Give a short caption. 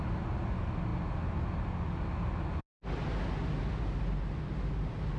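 Passenger boat's engine running under way.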